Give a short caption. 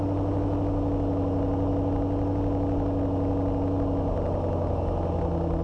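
Ford Mustang GT V8 cold start heard at the exhaust tip through Bullitt mufflers: the starter cranks briefly.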